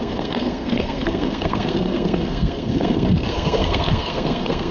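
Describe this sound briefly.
Mountain bike rolling over a rough trail.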